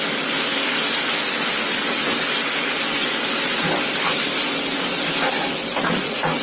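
Mushrooms sizzling steadily in a pan as the liquid they released cooks off, with a few light taps of a spoon against the pan in the second half.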